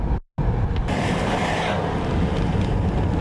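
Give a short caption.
Steady low rumble of road and engine noise inside a moving car.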